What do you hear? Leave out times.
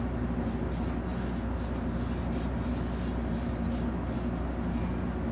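Small paintbrush strokes on a canvas.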